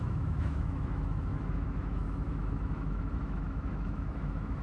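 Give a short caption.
MAN TGL 8.220 truck's four-cylinder diesel engine idling with a steady low rumble.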